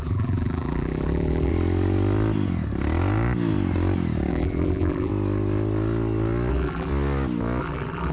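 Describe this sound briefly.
Enduro dirt bike engine running hard on a muddy trail, its revs rising and falling repeatedly with the throttle.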